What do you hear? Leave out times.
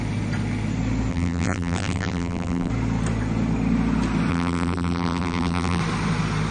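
Doosan DX10Z micro excavator's diesel engine running steadily while the boom and bucket are worked hydraulically, with a few sharp knocks as the arm moves.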